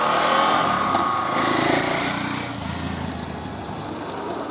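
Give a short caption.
A fire-service motorcycle accelerates away and rides off.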